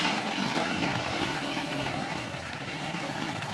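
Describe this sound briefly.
Demolition derby cars' engines revving and running throughout, over continuous arena noise.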